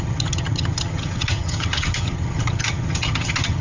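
Nintendo Switch buttons being pressed by hand: scattered, irregular clicks over a steady low hum.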